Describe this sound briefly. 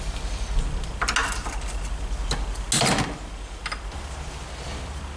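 Metal hand tools clinking and knocking on a Motobecane AV7 moped engine during disassembly: sharp, irregular clicks and clanks of wrench on nuts and studs.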